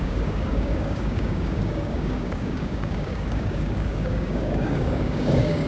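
Steady street traffic noise, with a faint hum and a slight rise in loudness about five and a half seconds in.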